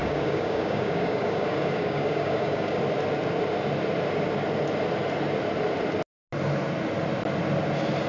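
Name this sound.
machine hum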